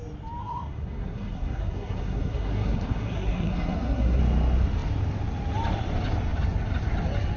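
A motorbike engine running, a low rumble that grows louder over the first half, with a few short high chirps over it.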